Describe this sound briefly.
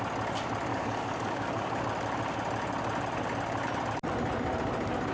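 Massey Ferguson 35 diesel tractor engine running steadily.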